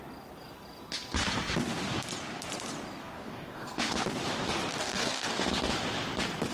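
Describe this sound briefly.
Fireworks going off.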